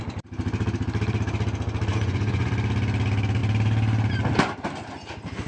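Quad bike (ATV) engine running under throttle for about four seconds, with a slight rise in revs. A sharp knock comes near the end, and the engine then drops back to a quieter idle.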